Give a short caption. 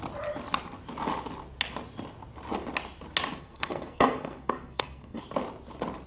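Empty plastic bottles on a rod in a wooden treat-dispenser being bashed and spun by a dog's nose and paws: irregular hollow knocks and clatters, with three short stretches of a higher-pitched wavering squeak.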